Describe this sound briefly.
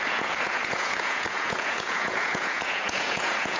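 Audience applauding steadily with dense, irregular hand claps.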